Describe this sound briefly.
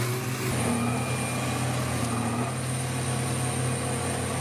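Heavy diesel construction machinery running.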